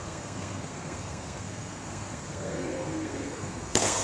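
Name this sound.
badminton racket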